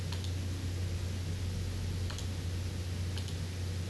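Three faint double clicks at a computer desk, at uneven intervals, over a steady low hum.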